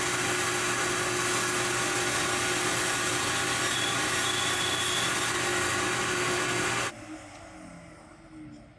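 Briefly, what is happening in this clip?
Several light knocks of wooden pieces handled on a workbench.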